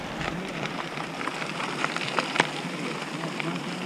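Mountain bike tyres rolling over a dirt trail, a steady gritty noise with scattered small clicks and rattles from the bike.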